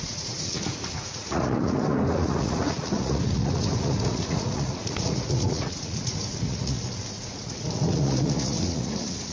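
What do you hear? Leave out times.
Thunderstorm: steady heavy rain hissing.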